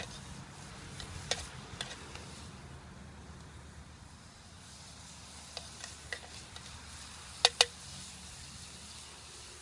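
Vegetables sizzling in a metal canteen cup over a campfire, with the clink and scrape of a utensil stirring against the cup. Two sharp clinks close together, about three-quarters of the way through, are the loudest sounds.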